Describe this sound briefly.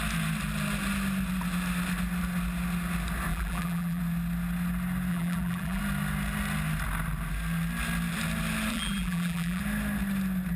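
Caterham R300 Superlight race car's engine heard from on board at racing speed, its revs climbing and dropping through gear changes.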